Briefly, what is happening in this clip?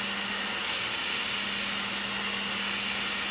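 Hot air rework station handpiece blowing a steady hiss of hot air with a faint hum under it, heating the solder joints of an HDMI port to clear any solder whiskers.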